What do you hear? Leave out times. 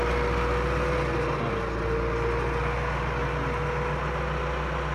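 Farm tractor engine running steadily while pulling a raised-bed former through the soil.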